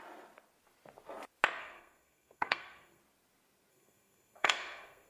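Small hardwood blocks set down one by one onto the bench and knocked into place against the rest of the layout. Each gives a sharp wooden clack with a short echo: about five in all, two close together in the middle and a loud one near the end.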